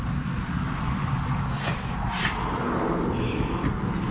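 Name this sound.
masking tape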